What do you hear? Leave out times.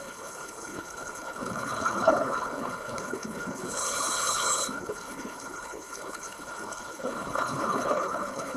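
Scuba diver breathing through a regulator underwater.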